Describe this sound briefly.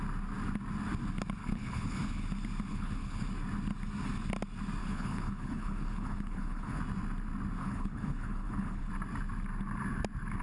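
Steady rush of wind and riding noise on a bike-mounted action camera's microphone as a mountain bike rolls along in heavy rain.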